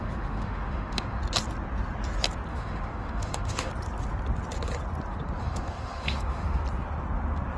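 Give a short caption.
Fillet knife working through a striped bass on a plastic cutting board: scattered small clicks and scrapes over a steady low background rumble.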